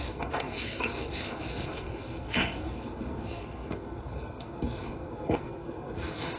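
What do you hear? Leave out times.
Hands pressing and rubbing pastry dough on a floured countertop, with a few sharp knocks on the counter.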